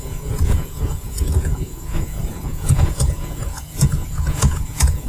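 Computer keyboard keystrokes picked up by the recording microphone: irregular dull key taps, with a few sharper clicks in the second half.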